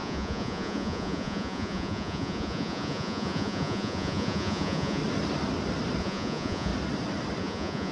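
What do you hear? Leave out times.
Gulf of Mexico surf breaking on a sandy beach: a steady rushing wash with slow, gentle rises and falls in loudness.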